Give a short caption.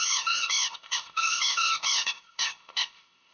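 A dog's squeaky toy squeaking again and again as small dogs chew and shake it.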